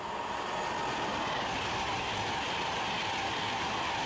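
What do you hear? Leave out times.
Class 390 Pendolino electric train passing through the station at high speed.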